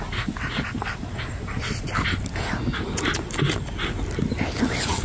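A dog panting quietly, with one brief louder sound a little under three and a half seconds in.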